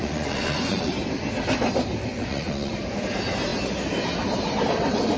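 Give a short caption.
Double-stack intermodal freight cars rolling past close by: a steady rumble of steel wheels on rail, with the regular clickety-clack of wheels over the rail joints.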